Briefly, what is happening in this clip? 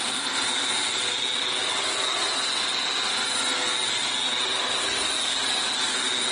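Round-head wall sander with a vacuum dust hose running steadily, with a high whine, its pad ground against a concrete wall to strip a layer of old wallpaper glue.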